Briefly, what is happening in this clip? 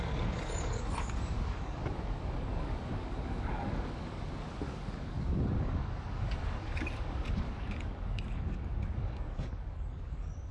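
Heavy truck engine idling with a low, steady rumble, with scattered metallic clicks and knocks.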